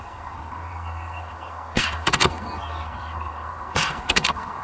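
Savage Mark II bolt-action .22LR rifle firing match ammunition: two shots about two seconds apart, each followed within half a second by three quick sharp clicks, over a steady low hum.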